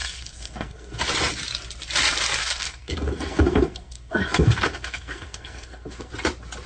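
Plastic bags crinkling and food containers knocking as items are moved about and taken off refrigerator shelves, in short irregular bursts.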